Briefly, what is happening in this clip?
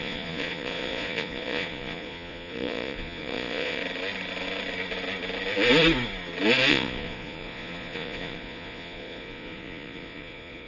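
2001 Honda CR250R's 250 cc two-stroke single-cylinder engine being ridden hard, its pitch climbing and dropping again and again as the throttle is opened and shut.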